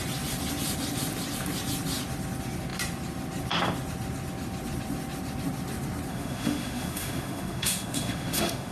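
Wax crayon rubbing back and forth on paper taped to a whiteboard as a stripe of a rainbow is coloured in, with a light knock about three and a half seconds in.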